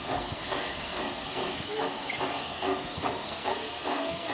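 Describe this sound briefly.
LMS Princess Royal class 4-6-2 steam locomotive 6201 Princess Elizabeth standing with steam hissing steadily as it escapes around the cylinders.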